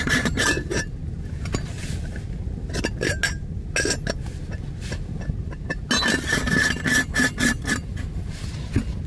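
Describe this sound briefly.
Handling of small metal camp gear: an insulated metal tumbler set down and a compact folding table with a bamboo top and metal legs unfolded and set up, with clinks, rattles and rubbing.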